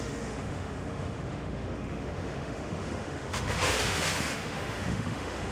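Steady wash of sea and wind buffeting the microphone. About three and a half seconds in, a white-beaked dolphin breaks the surface with a brief rushing splash of about a second.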